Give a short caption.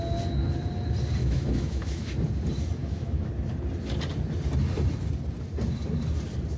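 Belkommunmash BKM 802E tram heard from inside the car while running along the track: a steady rumble of wheels on rail with a few sharp knocks over the track.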